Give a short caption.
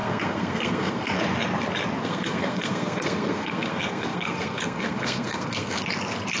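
Close-miked eating of Chapagetti black-bean noodles and sticky sweet-spicy fried chicken: steady wet chewing and mouth clicks.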